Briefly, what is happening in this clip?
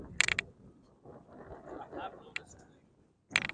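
A golf club striking a ball off turf.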